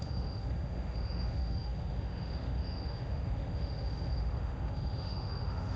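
An insect, likely a cricket, trilling high and thin in repeated bursts about a second apart, over a low steady rumble.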